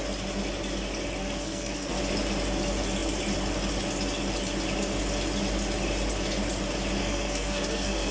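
Cleaning solution pouring and splashing from return hoses into a plastic CIP tank over the steady hum of the recirculation pump, as the caustic (alkaline) wash starts circulating through the RO membranes. It gets slightly louder about two seconds in and cuts off abruptly near the end.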